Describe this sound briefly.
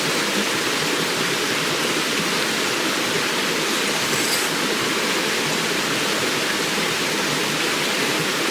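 Mountain stream rushing steadily.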